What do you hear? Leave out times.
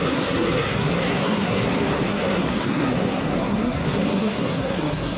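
ITX-Cheongchun electric train running in over the points.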